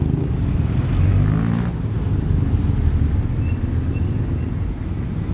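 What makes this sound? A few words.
motorcycle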